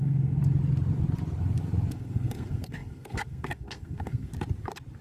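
Metal spoon scraping and clicking against the inside of a plastic jug as ripe noni fruit pulp is mashed, with a run of quick clicks in the second half. Under it, a steady engine hum fades away about two seconds in.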